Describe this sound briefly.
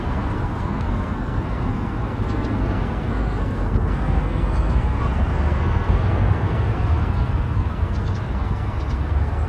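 Steady rumble of road traffic, with slow swells in loudness.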